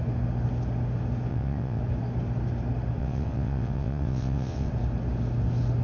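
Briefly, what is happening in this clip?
Tokaido Shinkansen train running at speed, heard from inside the passenger cabin: a steady low hum and rumble.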